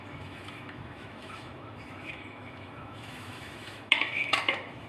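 Stainless steel plates clattering: a quick cluster of sharp metallic clinks about four seconds in, over an otherwise low, quiet background.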